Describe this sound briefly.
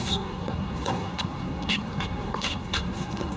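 Tennis rally.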